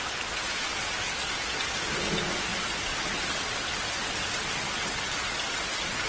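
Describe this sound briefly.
Steady heavy rain falling and pouring off a roof.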